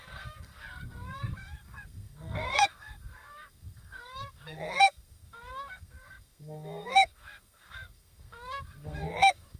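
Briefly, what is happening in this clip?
Canada geese honking.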